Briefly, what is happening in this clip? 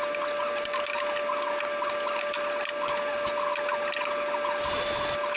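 Irregular light clicks and clinks of hand tools working on metal, over a steady hum.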